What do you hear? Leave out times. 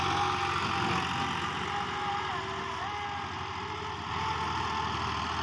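Diesel farm tractor engines running under load while pushing and levelling sand.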